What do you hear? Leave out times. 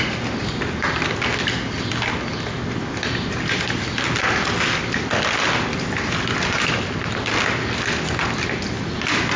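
Hammer striking a steel chisel to chip away a plaster waste mold: irregular sharp knocks in runs with short pauses between them.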